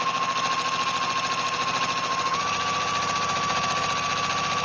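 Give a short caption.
Juki TL-2010Q sewing machine with a walking foot, stitching through a quilt.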